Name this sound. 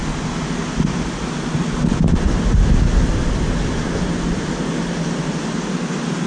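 aquarium equipment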